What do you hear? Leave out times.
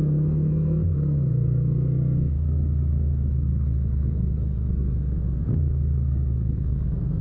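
Yamaha MT-07 (FZ-07) 689 cc parallel-twin engine running at low revs while riding.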